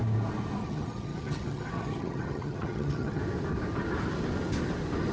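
GWR steam locomotive 4079 Pendennis Castle rolling slowly past tender-first, with a faint click from the wheels about every second and a half. Wind rumbles on the microphone.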